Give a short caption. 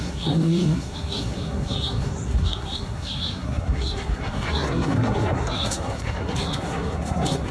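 Puppies playing.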